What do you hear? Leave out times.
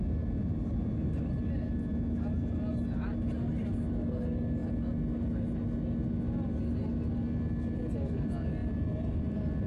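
Airliner's engines at takeoff power heard from inside the passenger cabin: a loud, steady rumble with a steady high-pitched whine above it, running on through the takeoff roll and the climb-out.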